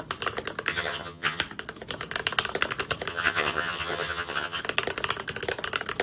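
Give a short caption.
Fast continuous typing on an Idobao ID80 V1 mechanical keyboard with lubed Gateron Milky Yellow linear switches, lubed Everglide stabilizers and Akko keycaps: rapid overlapping keystrokes with a few brief pauses.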